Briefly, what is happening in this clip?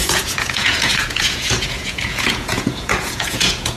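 Tarot and oracle cards being handled: faint, scattered clicks and snaps of card against card.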